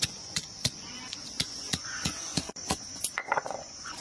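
Ginger and garlic being crushed on a sil-nora, a flat stone grinding slab, with its stone pestle: sharp stone-on-stone knocks about three a second, stopping shortly before the end.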